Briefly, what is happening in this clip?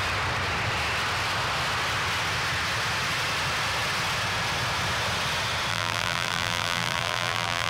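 Antonov An-124-100M's four D-18T turbofan engines during the landing rollout: a loud, steady jet roar with a faint high whine drifting over it.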